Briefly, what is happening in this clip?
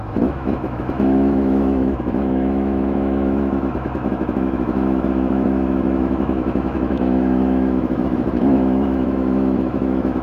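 Dirt bike engine running under way at a steady throttle, its note dipping and swooping back up several times as the throttle is eased and reopened.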